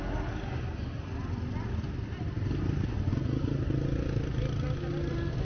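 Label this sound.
motorcycle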